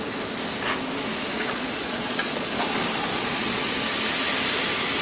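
Paper being rubbed down by hand onto an inked woodblock to take the print: a few light paper clicks at the start, then a steady hissing rub that slowly grows louder.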